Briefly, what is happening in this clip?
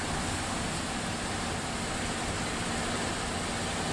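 John Deere S780 combine harvester running steadily: a continuous diesel engine and machinery drone with a few steady hum tones over a broad hiss.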